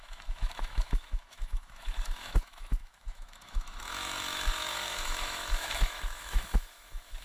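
Polini-tuned Piaggio Ciao moped's single-cylinder two-stroke engine running while it is ridden over rough field ground, with many heavy low thuds and knocks from the jolting. The engine note comes up louder and steadier about halfway through.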